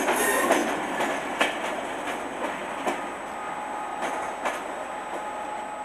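Wheels of a Royal Mail train of red vans clicking over rail joints at uneven intervals as it rolls slowly away, the rumble fading as it goes, with a faint thin squeal from the wheels in the second half.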